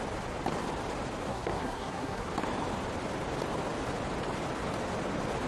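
Tennis rally: a racket striking the ball with a sharp pock about once a second, four or five times, over a hushed crowd.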